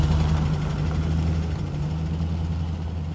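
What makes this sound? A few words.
pickup truck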